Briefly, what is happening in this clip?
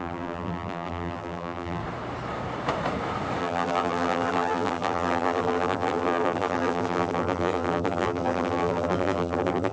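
E-series metro train running past on surface track, wheels rolling on the rails with a steady tone over the noise.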